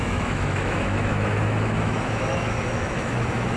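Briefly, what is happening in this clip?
Street traffic: a steady rumble of vehicles.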